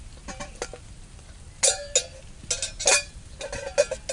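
Metal cookware and utensils clinking and knocking, each strike ringing briefly. The loudest clink comes about one and a half seconds in, then a quick run of light taps near the end.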